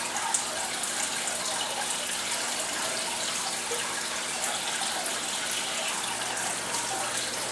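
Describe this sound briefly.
Aquarium filtration running: a steady rush of water falling and splashing, with a low pump hum underneath.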